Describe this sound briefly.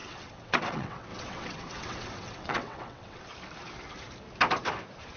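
Rainwater being bailed by hand out of a rowboat into a 5-gallon bucket.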